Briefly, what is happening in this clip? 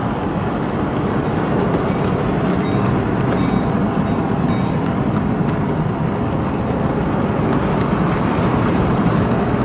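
O gauge model freight train rolling past close by, a steady rumble of metal wheels on the rails and clicking at the rail joints.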